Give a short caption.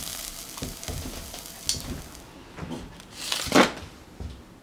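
Chicken breasts sizzling in hot oil in a stainless steel frying pan.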